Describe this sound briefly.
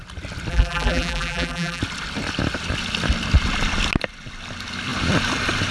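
Water rushing and splashing along the hull of a kneeboard being towed across a lake.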